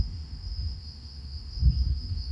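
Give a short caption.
Looped background track of crickets chirping in a steady high trill over low, irregular pulses.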